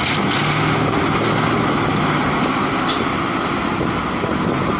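Fire truck engine running steadily as the truck drives slowly along the street, with a brief hiss at the start.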